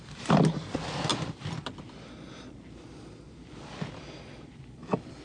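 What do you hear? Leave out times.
A cordless driver runs in short bursts, backing screws out of a small sheet-metal access cover on an air handler's cabinet.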